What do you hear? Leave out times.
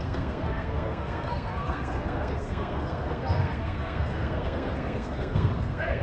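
Dodgeballs bouncing and thudding on a hard gym floor during play, with short sneaker squeaks and players calling out in a large, echoing hall.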